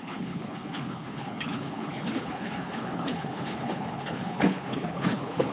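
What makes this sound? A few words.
freight train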